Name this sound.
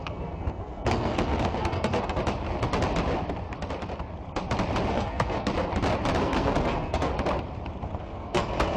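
fireworks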